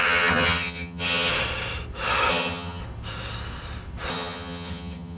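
A man crying: a falling wail of "oh" breaks into a loud gasping sob, followed by shaky sobbing breaths about once a second that grow fainter.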